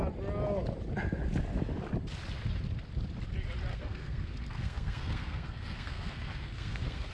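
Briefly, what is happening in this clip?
Wind buffeting the microphone with choppy water slapping against the hull of a Sea-Doo Fish Pro jet ski.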